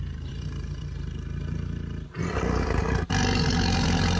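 Tiger growling over its food: a low, steady rumble that becomes much louder and rougher about two and a half seconds in.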